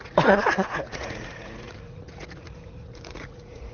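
A short loud exclamation from a man about half a second in, then faint rustling and handling sounds over a thin steady hum.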